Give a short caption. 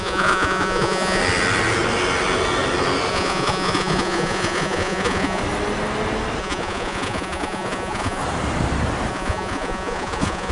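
Road traffic at a city intersection: cars and buses passing with engines running and tyre noise.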